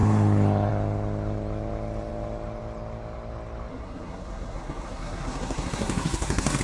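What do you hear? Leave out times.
Two road vehicles pass close by.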